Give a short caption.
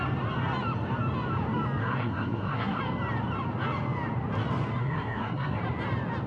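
A faint chorus of many birds calling at once: short, overlapping calls that keep up without a break.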